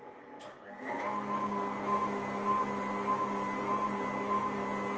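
KitchenAid stand mixer running at high speed, its wire whisk beating whipped cream; the motor comes up to speed about a second in and then holds a steady hum with a whine.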